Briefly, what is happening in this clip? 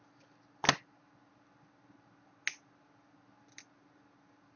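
Irregular sharp clicks and taps of a computer mouse and desk, some in quick clusters.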